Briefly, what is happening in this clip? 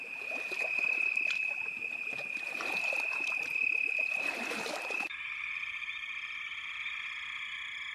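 A wild chorus of calling animals.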